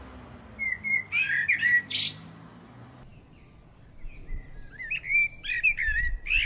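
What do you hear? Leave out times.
European robin singing.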